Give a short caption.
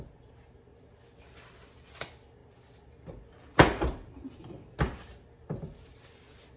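Wooden tortilla press knocking as its lid and lever handle are worked to flatten corn masa: about five sharp wooden clunks.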